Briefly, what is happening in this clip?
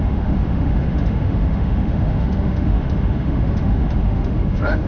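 Steady drone of a semi truck's engine and road noise heard inside the cab while cruising on the highway.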